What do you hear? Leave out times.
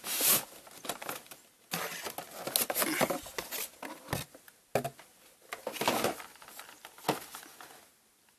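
Cardboard shipper box rustling and scraping as a blister-carded action figure is slid out of it and handled, the plastic bubble crinkling, in irregular bursts with a few sharp clicks.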